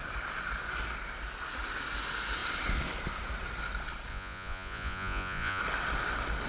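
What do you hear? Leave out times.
Wind buffeting an action camera's microphone mounted on a sea kayak, over the continuous rush of steep tide-race waves breaking into whitewater around the hull.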